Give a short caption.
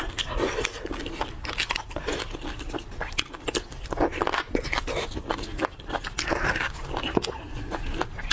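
Close-miked eating of roasted beef bone marrow: wet bites, chewing and sticky smacking mouth noises, a dense run of short clicks and smacks throughout.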